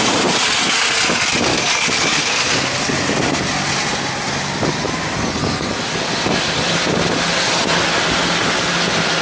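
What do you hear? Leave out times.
Navy helicopter hovering with a sling load: a steady rotor and engine noise.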